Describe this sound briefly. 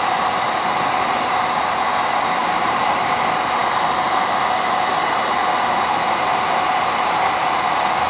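Handheld electric heat gun running steadily at full blow, heating adhesive-lined heat-shrink tubing over a battery cable splice: an even rush of air with a faint motor whine.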